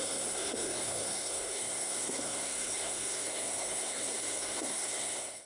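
A pot of salted water boiling hard with potatoes in it: a faint, steady hiss of bubbling water with a few soft pops, cutting off suddenly about five and a half seconds in.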